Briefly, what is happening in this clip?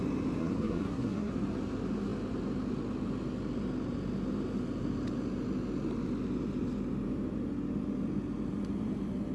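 JCB backhoe loader's diesel engine running steadily under work, with small shifts in pitch as the throttle changes.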